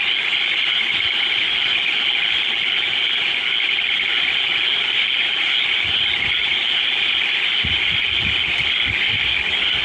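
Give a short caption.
Dense, steady chorus of many frogs calling together at night, a continuous high-pitched trilling. Occasional low bumps on the microphone.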